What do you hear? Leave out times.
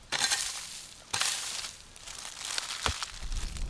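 A metal blade digging into dry soil.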